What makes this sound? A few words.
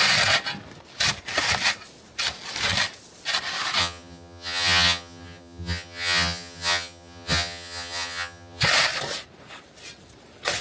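snow shovel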